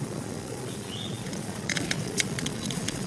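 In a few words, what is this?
monkey eating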